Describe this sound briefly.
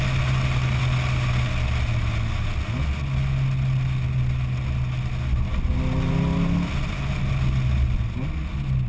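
Lotus Elise S four-cylinder engine with a sport exhaust, heard from outside the car: it pulls up in pitch and drops back at gear changes, holds a steady cruise for a long stretch.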